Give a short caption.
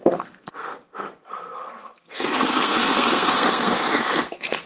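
A person gulping a few mouthfuls of water.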